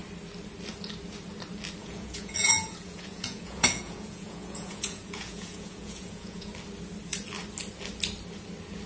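Metal spoon and fork clinking against a glass bowl: one ringing clink just before three seconds in and a sharper tap about a second later, with softer scattered clicks afterwards.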